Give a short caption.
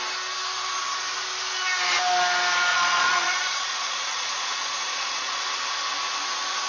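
Wood router on a Legacy Ornamental Mill CNC, running with a steady high whine as its bit mills a wooden leg blank.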